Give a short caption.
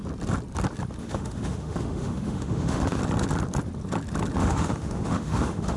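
Wind buffeting the microphone of a camera riding on a moving bicycle, with a stream of knocks and rattles from rolling over rough asphalt.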